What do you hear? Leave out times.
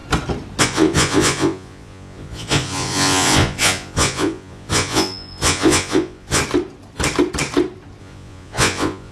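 Hermes 2000 manual typewriter being typed on: irregular runs of sharp key strikes with short pauses between them.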